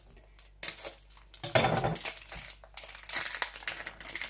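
Plastic packaging of a block of feta cheese crinkling and rustling as it is cut and pulled open with a kitchen knife, with a louder knock about two seconds in.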